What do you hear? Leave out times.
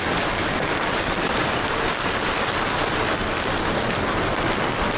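Steady rain falling, an even hiss dotted with sharper drop taps.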